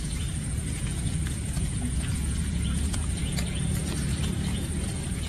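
Outdoor ambience: a steady, high, finely pulsing insect trill over a low rumble, with faint scattered clicks.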